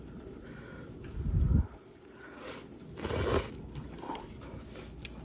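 Close-miked mouth sounds of a person chewing and biting food, with small wet clicks. There is a low bump about one and a half seconds in and a louder crunchy burst around three seconds in.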